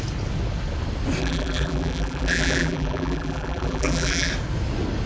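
Roaring flames: a steady deep rumble with three brief, brighter rushing surges, roughly one every second or so.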